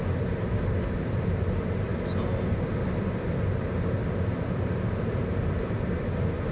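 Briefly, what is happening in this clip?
Steady low road and engine noise inside a car's cabin, cruising on a highway at about 120 km/h.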